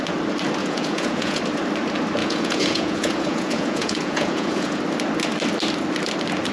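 Freshly baked crusty loaves crackling as they cool, the bread 'singing': scattered sharp ticks and pops from the crust, a couple of louder pops about five and a half seconds in, over a steady low hum.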